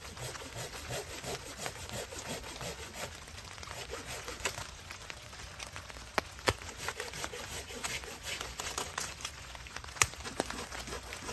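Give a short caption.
Dry wood cracking and snapping.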